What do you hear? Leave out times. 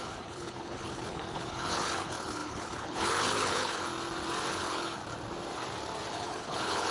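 Open-wheel dirt-track race car's engine at racing speed, heard on board.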